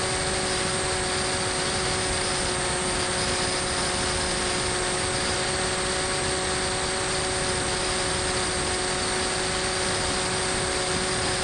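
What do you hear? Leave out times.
Bixler 2 RC plane's brushless electric motor and pusher propeller running at a steady, unchanging whine at constant throttle, heard through the onboard camera, over a steady rush of air noise.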